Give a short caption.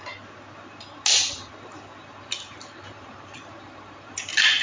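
Eggs being cracked on the rim of a bowl: a series of sharp taps and shell cracks.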